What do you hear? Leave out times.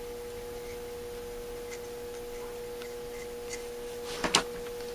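A steady high hum, one constant tone, under a few sharp clicks of small carburetor choke parts being handled.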